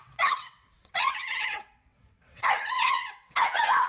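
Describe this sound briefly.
French bulldog puppy letting out a long string of loud, harsh yowls and yelps.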